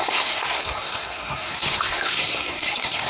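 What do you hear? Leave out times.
Shallow water trickling over muddy ground, with small splashes as a hand moves through it.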